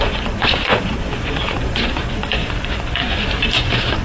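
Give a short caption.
Handling noise: a few scattered light clicks and taps from a circuit board and tools being moved about on a plastic lid.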